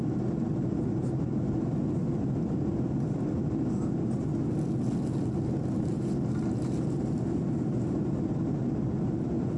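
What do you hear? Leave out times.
Steady cabin noise of an Airbus A340-300 in flight, heard inside the cabin at a window seat over the wing: an even, low rumble of the CFM56 engines and rushing airflow.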